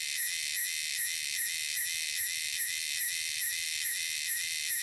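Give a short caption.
A cicada singing a loud, shrill, high-pitched buzz.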